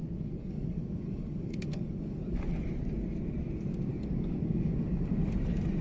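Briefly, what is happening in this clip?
Airliner landing, heard from inside the cabin: a steady roar of engines and rushing air.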